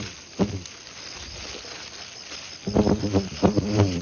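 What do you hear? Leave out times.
Rustling and soft thuds of someone moving through water and thick weeds in a rice paddy, with a faint, high insect-like buzz.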